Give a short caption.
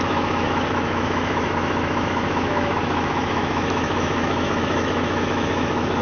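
Idling emergency vehicle engines, dominated by a steady low diesel drone that holds level throughout.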